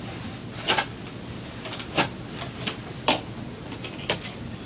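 Sharp clicks and clacks of hard toy pieces being handled, about one a second and uneven in strength, the loudest about a second in and at the very end.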